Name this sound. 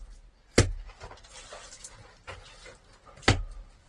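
knocks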